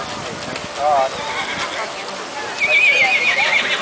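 A horse whinnying: a long, high, wavering call that falls slightly, heard near the end over background chatter.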